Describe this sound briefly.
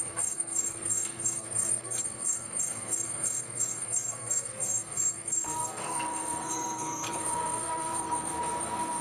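Metal lathe cutting a steel flange, the tool giving a steady high-pitched squeal.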